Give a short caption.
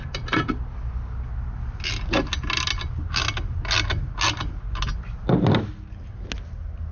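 Hand assembly of a pool pump motor: clicks, taps and rattles as the plastic end cap is fitted over the motor's wiring end and screws are turned with a hand screwdriver.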